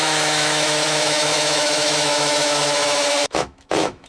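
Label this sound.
drill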